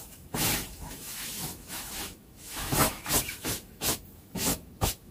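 Quilted comforter rustling as it is pulled and smoothed over a bed, then a string of quicker rustles and soft bumps as someone climbs onto it.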